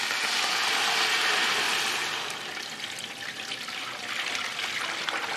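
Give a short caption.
Water poured into a large aluminium pot of ghee-fried onions and whole spices.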